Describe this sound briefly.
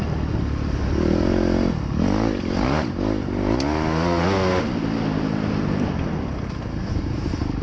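Dirt bike engine recorded from the rider's helmet, revving up and dropping back again and again while riding, with scattered clattering knocks as the bike goes over rough ground.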